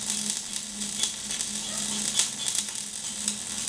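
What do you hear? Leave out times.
Electric arc welding on steel: the arc gives a steady, dense crackling hiss, with a steady low hum beneath it.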